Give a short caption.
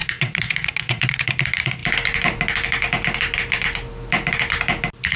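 Fast, continuous typing on a Geonworks Frog Mini mechanical keyboard with Geon Clear switches and full metal keycaps, with a small piece of foam added inside the case. The typing breaks off briefly a few times.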